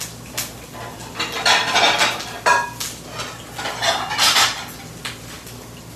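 Plates and cutlery clattering as dishes are handled and set down, in two bouts of clatter with a sharp ringing clink about two and a half seconds in.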